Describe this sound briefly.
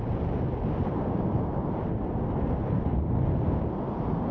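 A paragliding variometer beeping in runs of short, evenly spaced high beeps, which signals that the glider is climbing in lift.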